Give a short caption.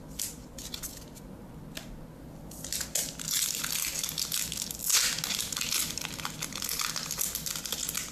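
Magic: The Gathering Unfinity draft booster pack's foil wrapper being crinkled and torn open.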